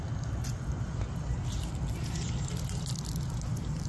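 A lemon squeezed by hand, its juice dripping and splashing onto grilled salmon and shrimp, with scattered small clicks and crackles, over a steady low rumble.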